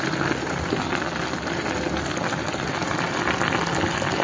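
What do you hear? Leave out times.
Sauce simmering and sizzling in the base of a clay tagine: a steady bubbling crackle.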